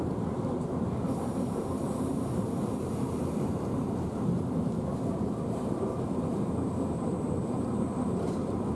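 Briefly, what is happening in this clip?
ČD class 121 electric locomotive running along the track, heard from its cab: a steady rumble of wheels on rail with a constant hum from the locomotive.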